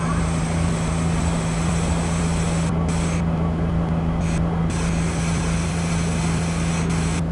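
A steady low electrical hum with a soft hiss over it; the higher part of the hiss drops out briefly a few times.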